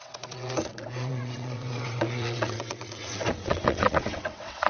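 A steady low mechanical hum, with scattered knocks and rattles of tools being handled that grow busier and louder over the last second and a half.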